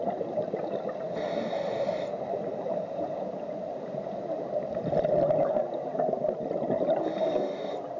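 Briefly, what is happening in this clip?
Scuba regulator breathing heard underwater.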